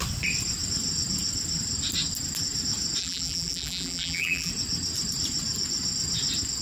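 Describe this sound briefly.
A steady, high-pitched chorus of crickets or similar insects.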